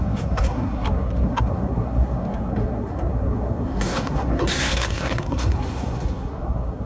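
Urea being added through a plastic funnel into a beaker of nitric acid solution to neutralise the excess acid: a few light clicks, then two short rushing hisses about three and a half and four and a half seconds in.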